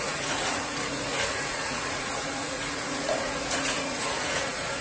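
Rechargeable cordless vacuum cleaner running steadily: an even motor hum with a high hiss.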